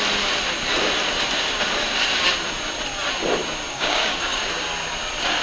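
Rally Mini's 1440cc 16-valve engine and wet-road tyre noise, heard faintly from inside the cabin as a steady haze with slight changes in revs.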